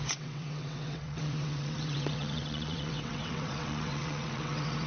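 A single sharp click of a golf club striking the ball on a short chip shot, about a third of a second in, over a steady low hum and faint bird chirps.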